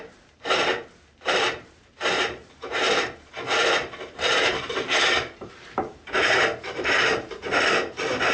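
Hook tool cutting into a wooden box blank spinning on a foot-powered pole lathe: a scraping cut on each downstroke of the treadle, about three every two seconds, with a short pause as the work spins back between cuts. The cuts are hollowing out the inside of the box.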